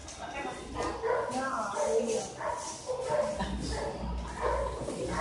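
Several people talking and laughing, with no clear words.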